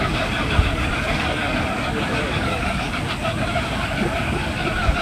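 Dense chorus of many birds calling over one another at a treetop nesting colony, a continuous chatter.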